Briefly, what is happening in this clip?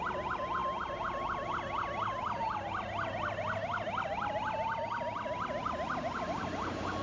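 Several fire service vehicle sirens sounding together.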